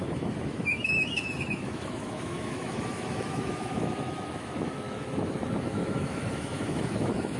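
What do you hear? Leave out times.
Wind buffeting the microphone of a moving motorbike.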